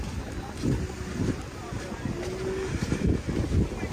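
Wind buffeting a handheld camera's microphone, an uneven low rumble that comes and goes in gusts, with faint voices in the background.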